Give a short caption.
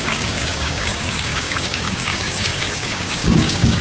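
Steady rain-like water noise, an even hiss with faint scattered drips.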